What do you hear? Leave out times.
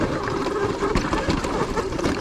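Sur-Ron electric dirt bike's motor whining under throttle, its pitch wavering, with scattered knocks and clatter from the tyres scrabbling over rocks.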